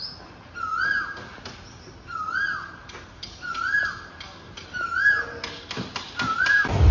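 A bird calling: the same short rising-and-falling note, six times, about once every second and a half, with faint taps in between.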